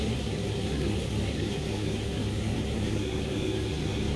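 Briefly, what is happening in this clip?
Small boat's engine running steadily, a constant even drone.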